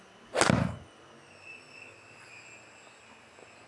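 A 6-iron striking a golf ball off a hitting mat: one sharp, loud strike about half a second in, with a brief low tail.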